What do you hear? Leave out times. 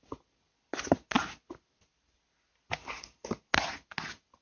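Fingertip strokes rubbing across a phone touchscreen while drawing.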